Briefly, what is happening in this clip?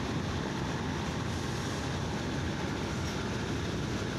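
Express passenger train pulling out of a station and gathering speed, heard from an open coach door.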